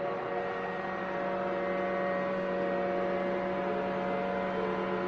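Mobile boat crane (travel lift) running as it carries a yacht in its slings: a steady machine hum with several held tones.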